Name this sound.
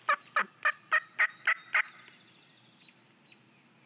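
turkey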